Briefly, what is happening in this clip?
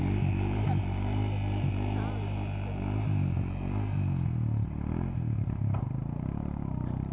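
Quad bike engine revving up and down as the rider throws it about and pops a wheelie; the pitch climbs and falls in long sweeps.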